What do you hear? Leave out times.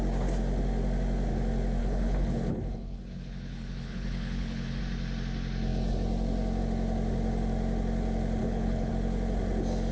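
Subaru Sambar kei truck's engine idling steadily, run during air bleeding of the cooling system after a coolant leak repair.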